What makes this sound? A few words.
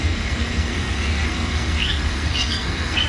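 bird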